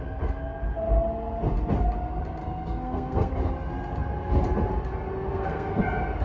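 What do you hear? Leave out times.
Interior of an electric train running along the line.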